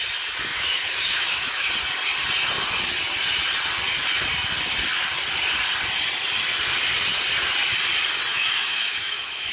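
Steam locomotive venting steam with a loud, steady hiss that starts suddenly, as its cylinder drain cocks blow off clouds of steam at rail level while it gets under way.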